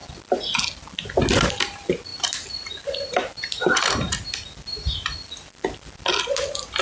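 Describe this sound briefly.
European greenfinch cracking and husking black sunflower seeds on a wooden feeder tray: irregular small crunches and clicks.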